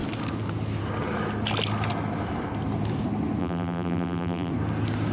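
Steady low motor hum. A short splash comes a little under two seconds in, as a caught bass is let go into the water.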